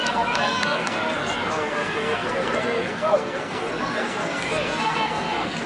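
Many voices overlapping on an open field: players and sideline spectators calling and chattering, with no one voice clear.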